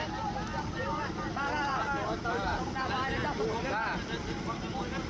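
Voices talking over a steady low rumbling noise.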